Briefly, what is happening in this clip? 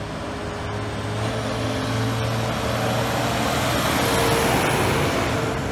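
Diesel farm vehicles passing on a road, a tractor hauling a bale trailer alongside a combine harvester.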